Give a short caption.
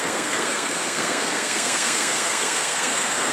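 Small Gulf of Mexico waves breaking and washing up the sand. A steady surf noise that rises and eases as each wave comes in.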